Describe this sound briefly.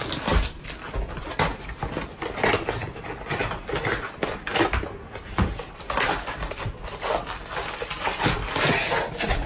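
Plastic wrapping and cardboard of a box of baseball cards being torn and crinkled open by hand: irregular crackles and small clicks.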